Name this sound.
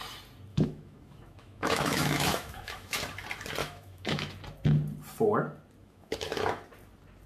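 playing cards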